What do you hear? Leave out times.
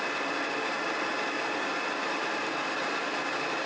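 EST Ticino 520 metal lathe running steadily while turning a small metal shaft, a continuous machine sound with a steady high whine over it.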